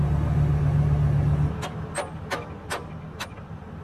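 A machine's engine running steadily at idle stops suddenly under two seconds in. About five sharp clicks or knocks follow, roughly half a second apart.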